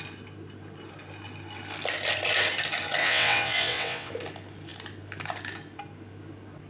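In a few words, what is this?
pouring ingredients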